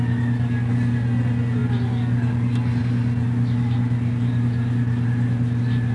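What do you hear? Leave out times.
A steady low mechanical hum that holds one unchanging pitch throughout, like an engine or motor running at constant speed, with faint voices in the background.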